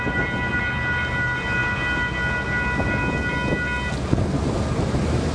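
Distant locomotive horn held on one steady chord, cutting off about four seconds in, over a low rumble of the train and wind on the microphone.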